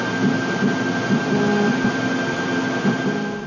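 Epilog Zing laser cutter's motorized bed being driven by the arrow keys to set the focus height: a steady motor hum with a thin high whine and low tones that shift in pitch, cutting off suddenly just before the end.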